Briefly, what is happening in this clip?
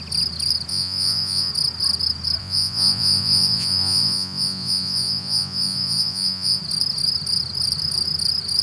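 A cricket singing in the grass: a steady, high-pitched, rapidly pulsing chirp that goes on without a break.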